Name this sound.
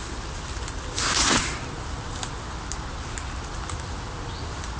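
twigs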